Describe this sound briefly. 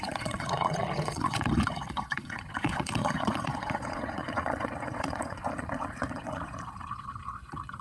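Filtered water squeezed from a handheld squeeze filter into a plastic bottle, a steady trickling fill with scattered small clicks.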